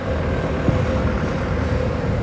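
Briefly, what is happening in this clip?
Street traffic noise.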